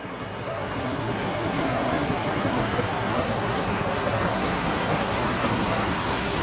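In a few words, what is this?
floodwater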